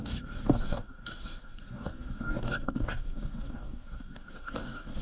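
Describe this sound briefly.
Small waves lapping and slapping against an inflatable stand-up paddleboard, with wind rumbling on the microphone and scattered knocks at irregular intervals.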